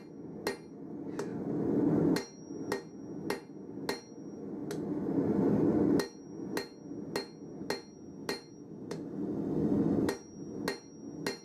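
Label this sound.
hammer on anvil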